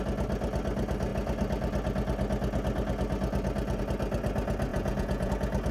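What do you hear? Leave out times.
Small petrol engine of a motorised cricket roller running steadily with an even, rapid pulse as the roller rolls over the wicket.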